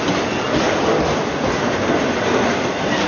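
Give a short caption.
Freight train's autorack cars rolling past close by: a steady rumble and rattle of steel wheels on rail, with a constant run of clicks as the wheels cross the rail joints.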